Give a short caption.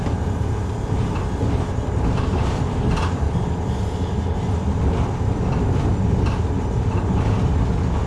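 Tram running along the track, heard from inside the car: a low rumble that grows steadily louder, with scattered sharp clicks from the wheels and rails.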